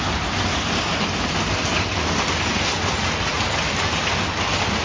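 Hail and heavy rain pelting down onto paving and grass: a dense, steady rattle of hailstones.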